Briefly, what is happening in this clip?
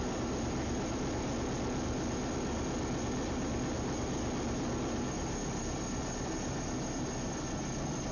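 Large MAN inline multi-cylinder diesel engine running steadily at a loud, even pace.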